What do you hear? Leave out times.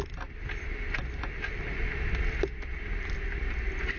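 Irregular sharp taps and chattering of a camera knocking against the inside of the front windshield as a Jeep jolts slowly over a rough tunnel floor, over the steady rumble of the vehicle running.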